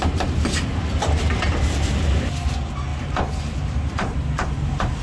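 Steel cleaver chopping on a thick wooden chopping block: a quick run of strokes slicing cucumber at the start, then single chops through roast pork about half a second to a second apart. A steady low rumble runs underneath.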